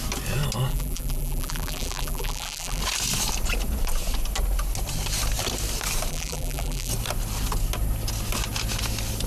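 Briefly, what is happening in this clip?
Car engine and tyre rumble heard inside the cabin while driving slowly through fresh snow.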